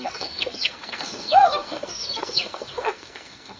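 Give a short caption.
A flock of chickens feeding, with hens clucking and many short, high, falling peeps throughout.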